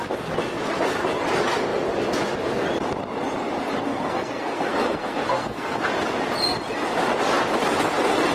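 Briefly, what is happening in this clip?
Passenger train running along the rails, heard from inside the carriage: a steady rumble with wheels clicking over rail joints.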